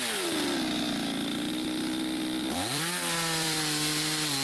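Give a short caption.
AL-FA ALGC49 two-stroke petrol chainsaw cutting through a spruce log at high revs, its pitch sagging and wavering under load.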